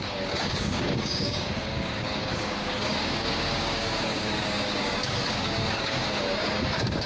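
Hydraulic grapple log loader running, its engine and hydraulic pump giving a whine that wavers in pitch as the grapple swings a log, with strong wind buffeting the microphone. The sound drops briefly a little before the end.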